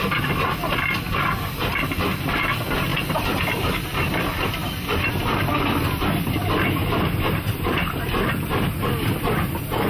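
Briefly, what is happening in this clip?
Small industrial steam locomotive working a loaded train past, its exhaust chuffing in quick, even beats over a steady hiss of steam.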